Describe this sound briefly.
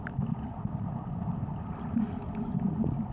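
Muffled water noise heard from a camera held underwater while snorkeling: a low rushing and gurgling of moving water, with irregular knocks and pops.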